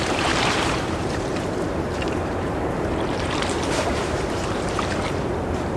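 Water washing and lapping at the shore, over a steady low rumble of ship traffic, with a louder surge of wash about half a second in.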